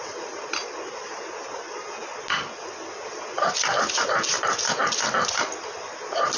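Masala being ground by hand on a sil-batta, a stone roller rubbed over a flat grinding stone. A sharp knock comes near two and a half seconds in, then rapid rasping, grating strokes start about three and a half seconds in and go on to the end.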